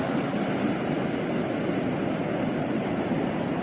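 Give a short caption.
Ocean surf.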